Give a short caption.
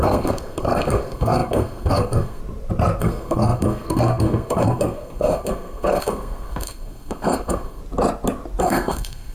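Large dressmaker's shears cutting through knit jersey fabric on a wooden table, a continuous run of short snips and clicks with an occasional louder click.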